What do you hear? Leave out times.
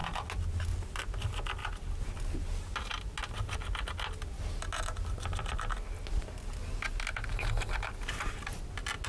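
Small screwdriver turning out the bottom-panel screws of an ASUS UX303LA laptop's aluminium base: irregular clusters of small clicks and ticks as the bit engages and turns the screws.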